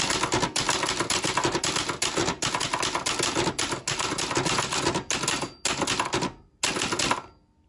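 Brother Charger 11 manual portable typewriter being typed on: a quick, uneven run of loud, sharp typebar strikes against a hard platen, several a second, which stops about three-quarters of the way in. After a pause come a short clack and then a longer rattling stretch near the end, as the carriage return lever is worked.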